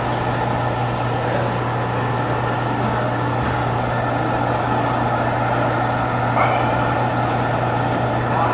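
Steady low mechanical hum of restaurant machinery, with a few faint sips as soup broth is eaten from a spoon.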